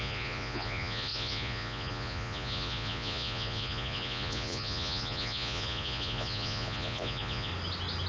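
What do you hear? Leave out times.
Several small birds chirping and trilling continuously over a steady low hum.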